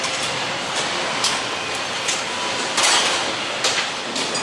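Motorcycle assembly-line noise: a steady factory din with scattered short metal clinks and knocks from tools and parts, the loudest about three seconds in.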